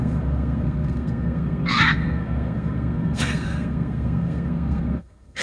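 Baby goat bleating: two short, high-pitched bleats about a second and a half apart, over a steady low hum that cuts off near the end.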